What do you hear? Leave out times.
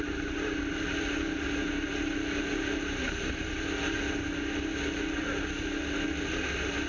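Rally car driving at speed on a dirt road, its engine running hard and loud.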